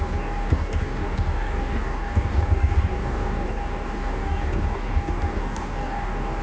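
Typing on a computer keyboard: scattered keystrokes, with a quick run of taps about two and a half seconds in, over a steady faint tone and background hiss.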